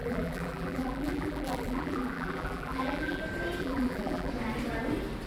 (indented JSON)
{
  "title": "Eranakulam, Eranakulam town, arrival",
  "date": "2009-11-09 10:07:00",
  "description": "India, Kerala, Eranakulam, train, railway station",
  "latitude": "9.99",
  "longitude": "76.29",
  "altitude": "7",
  "timezone": "Asia/Kolkata"
}